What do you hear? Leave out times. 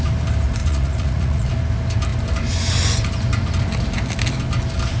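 A homemade bread roll is torn by hand and eaten.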